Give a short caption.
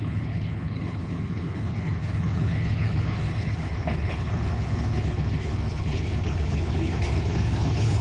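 A freight consist of three diesel-electric locomotives, a GE ES44AC and two EMD SD70ACe units, passing close by at low speed with their engines running in a steady heavy rumble.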